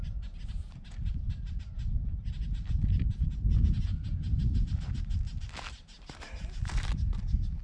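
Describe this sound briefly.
Camera handling noise.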